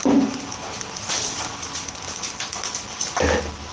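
Charcoal fire in a clay stove crackling under clams and beef on a wire grill, with a steady light sizzle and scattered small pops. A short louder sound comes about a quarter second in, and another shortly before the end.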